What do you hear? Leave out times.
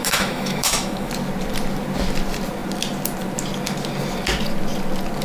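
Plastic and metal parts of a Nokia N93 phone being handled and pressed together: scattered light clicks and taps.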